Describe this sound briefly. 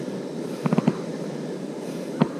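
Water sloshing and small splashes with scattered sharp clicks and knocks at irregular intervals, as a large rainbow trout is held in the shallows and released by hand.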